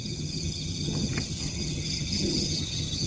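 Steady high-pitched chorus of night insects, over a faint low rumble.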